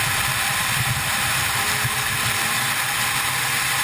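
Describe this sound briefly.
Kawasaki ZX-10R sportbike's inline-four engine running at a steady highway cruise, with wind rushing over the microphone.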